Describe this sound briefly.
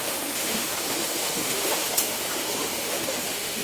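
Shallow forest stream running over rocks, a steady rushing of water with a few faint clicks.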